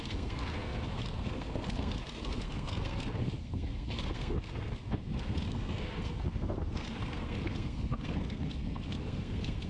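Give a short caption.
Wind buffeting the microphone of a camera on a moving mountain bike, with the tyres rolling over a gravel and dirt trail, a steady rushing noise throughout.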